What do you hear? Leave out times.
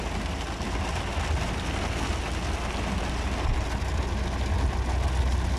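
Steady low rumble of a car driving, heard from inside the cabin: engine and road noise with no distinct events.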